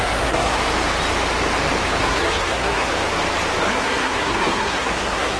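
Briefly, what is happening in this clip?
Shallow river running over rocks and gravel: a steady rushing noise with no breaks.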